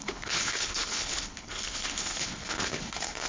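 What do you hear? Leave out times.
Plastic shrink-wrap on a CD being slit with a small pocket knife and pulled off by hand, crinkling and crackling irregularly with sharp little clicks.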